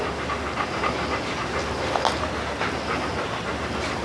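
Golden retriever panting softly, with one sharp click about two seconds in.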